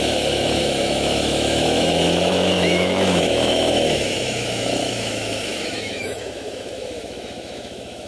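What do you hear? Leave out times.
Engine of a small towing vehicle running under load, its pitch rising and falling with the throttle.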